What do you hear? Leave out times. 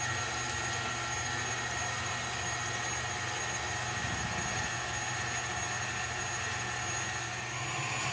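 KitchenAid tilt-head stand mixer running with its wire whip, beating heavy cream and mascarpone in the steel bowl: a steady motor whine with the whisk churning.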